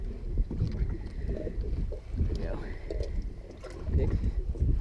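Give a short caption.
Low, irregular wind rumble on the microphone, with scattered knocks and the rustle of a jacket rubbing over the camera.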